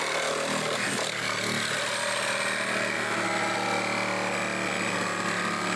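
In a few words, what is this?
power saw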